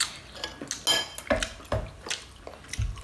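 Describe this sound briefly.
Cutlery clinking against plates and bowls in an irregular run of sharp clicks and knocks.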